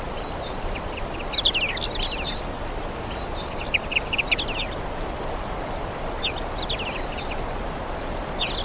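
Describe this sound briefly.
Small songbirds chirping.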